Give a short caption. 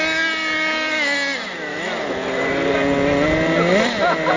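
Radio-controlled cars' small motors running, their buzzing pitch rising and falling with the throttle.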